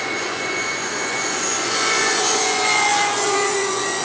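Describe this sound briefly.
70mm electric ducted fan of a radio-controlled F-16 jet in flight.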